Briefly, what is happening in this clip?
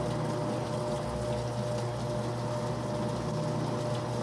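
GE GTW465ASN1WW top-load washing machine running with its basket turning: a steady motor hum with a few constant tones over a continuous rush of water.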